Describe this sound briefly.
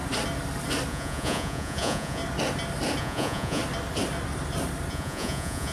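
Nickel Plate Road 765, a 2-8-4 Berkshire steam locomotive, approaching slowly under steam.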